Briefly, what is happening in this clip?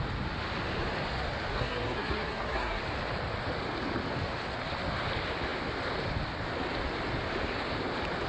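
River whitewater rushing and breaking around a kayak in a big rapid, with wind buffeting the microphone in gusts.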